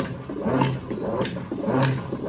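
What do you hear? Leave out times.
Electrolux LTA15 direct-drive top-loading washing machine agitating a full load of bedding and towels. The motor hums in short, evenly spaced strokes, with water sloshing in the tub.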